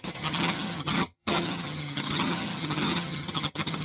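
Drag-race hatchback's engine revved in repeated blips at the start line, its pitch rising and falling about every two-thirds of a second. The sound cuts out completely for a moment about a second in.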